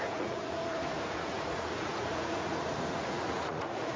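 Steady rush of running water from a hose into a plastic bucket, with a single sharp click about three-quarters of the way through.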